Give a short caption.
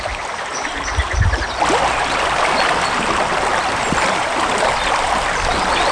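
Flowing river water: a steady rush.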